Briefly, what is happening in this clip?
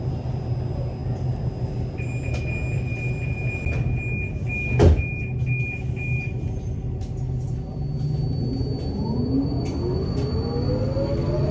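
Alstom Metropolis metro train standing at a platform with a steady hum.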